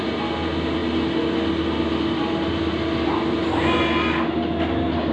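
CNC lathe running with a steady mechanical hum as the spindle turns a small bar workpiece. A brief higher whine comes about four seconds in, as the tool turret moves away from the part.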